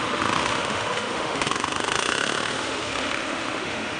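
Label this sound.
ATV engine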